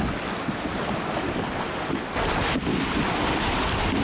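Sea water slapping and splashing around a sea kayak's hull, with wind buffeting the microphone; a little over two seconds in it grows louder, with paddle splashes close by.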